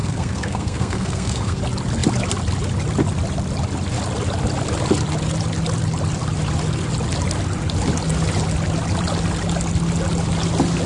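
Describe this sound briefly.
Water running and trickling along the hull of a J24 sailboat under sail, with wind buffeting the microphone.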